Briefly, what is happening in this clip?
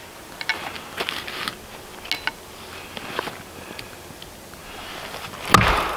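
Vintage Iltis ox head axe on a 19-inch handle splitting small firewood rounds.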